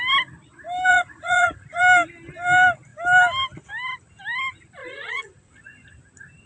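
A baby monkey crying out in distress, a run of about nine short high calls that each rise and fall in pitch, coming about every half second and stopping about 5.5 seconds in, the last one sliding lower.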